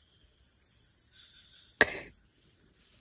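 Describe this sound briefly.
Insects trilling steadily at a high pitch.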